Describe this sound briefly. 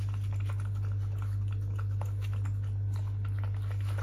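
A Shih Tzu eating chicken in gravy from a plastic tub: rapid, irregular small clicks of chewing, over a steady low hum.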